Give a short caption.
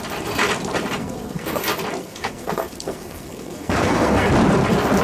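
Thunderstorm: heavy rain, with water streaming down through a deck grating into a ship's hold and a rumble of thunder.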